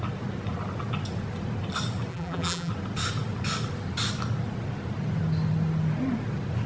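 Pump spray bottle misting five short sprays into the mouth, the strokes coming a little over half a second apart, about two seconds in.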